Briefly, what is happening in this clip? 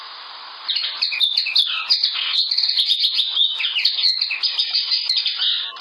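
Common linnet singing: several long phrases of fast, varied twittering, with short pauses between them.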